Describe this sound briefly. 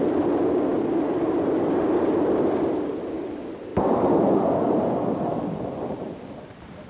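Steam locomotive running.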